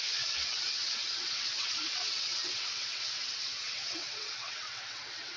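Water hitting a hot cast-iron skillet with salmon fillets in sauce, sizzling and hissing hard as steam boils off, slowly dying down.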